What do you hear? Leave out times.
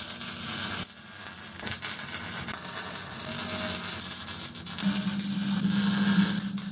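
MIG welding arc crackling and sizzling as steel box-section is welded, in runs broken by a couple of brief pauses.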